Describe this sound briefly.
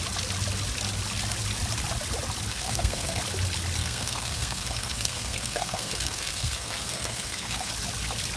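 Small stacked-rock garden-pond waterfall trickling and splashing steadily into the pond.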